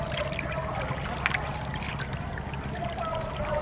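Wooden paddle dipping and pulling through seawater as a small outrigger canoe is paddled, with water trickling and gurgling along the hull. Underneath are a steady low rumble and a wavering hum, and a short sharp splash comes about one and a half seconds in.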